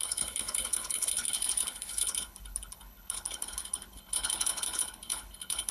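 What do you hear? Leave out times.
A young rabbit gnawing on a metal rod in its cage: a fast run of scraping, clicking teeth-on-metal sounds in bouts broken by short pauses.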